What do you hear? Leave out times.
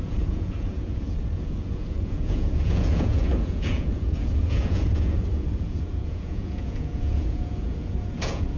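Ship-to-shore container crane running, heard from inside the operator's cab: a steady low rumble of the drive machinery as the empty spreader travels from the ship back over the quay. Occasional clunks and knocks break through.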